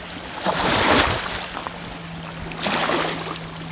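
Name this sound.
water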